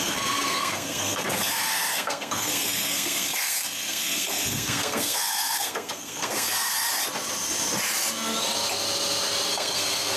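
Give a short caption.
3-spindle CNC machining centre cutting a brass valve body: a high spindle whine that rises and falls as the tools speed up and slow down, over a steady hiss of cutting noise, with a few short bursts and brief gaps.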